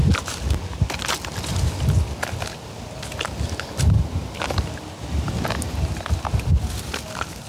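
Footsteps crunching through dry rice stubble and straw, with irregular crackles of brittle stalks and a few low thuds.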